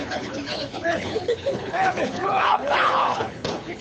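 Crowd of spectators shouting and chattering with overlapping voices, the loudest burst of shouting a little before three seconds in.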